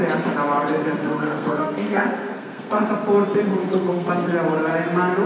Benito Juarez International Airport - Mexico
Ambiance hall d'embarcation
7 October 2019